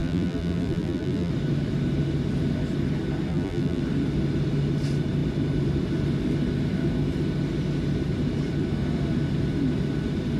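Jet airliner cabin noise while taxiing: the engines running at low power give a steady low hum with a faint high whine above it.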